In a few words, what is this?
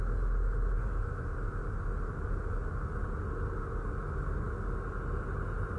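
drone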